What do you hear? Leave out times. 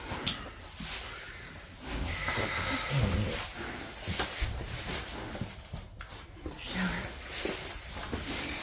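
Straw bedding and the wet birth sac rustling and crackling as a newborn foal is rubbed down by hand, with a few short, low animal sounds.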